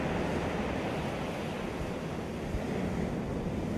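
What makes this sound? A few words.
ocean waves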